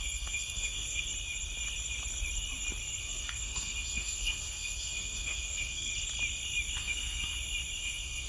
Koh mak field night
Night walk on Koh Mak island in Thailand
field, ambient, crickets, kohmak, thailand, nature, evening, night